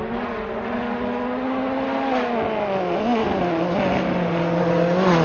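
Toyota Yaris WRC rally car's turbocharged engine revving hard as it drives fast on gravel, growing louder as it comes closer, its pitch dropping near the end as it passes.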